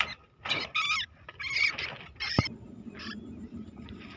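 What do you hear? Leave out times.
Field rats squealing in short, sharp bursts in wire cage traps as they are handled and emptied into a holding cage.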